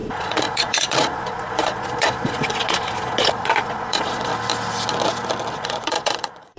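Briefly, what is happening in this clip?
Kitchen utensils knocking and clicking against a nonstick frying pan as flour-tortilla quesadillas are filled and folded, over a steady low hum. Scattered knocks.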